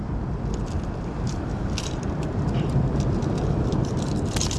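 Wind buffeting the microphone: a steady low rumble, with scattered light clicks and rustles over it.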